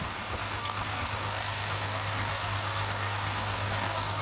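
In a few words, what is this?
bus engine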